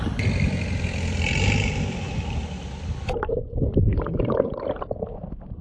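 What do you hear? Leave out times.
Water around a camera plunged underwater.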